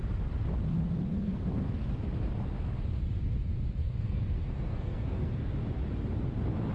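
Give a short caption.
Rushing wind buffeting the microphone during fast speedflying flight, a loud steady roar of air.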